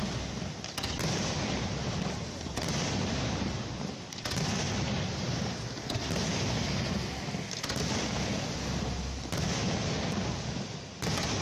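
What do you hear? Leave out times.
Aerial fireworks display.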